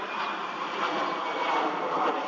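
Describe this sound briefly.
Lockheed Martin F-22 Raptor flying low overhead on approach with its landing gear down, its twin turbofan engines giving a steady jet rush.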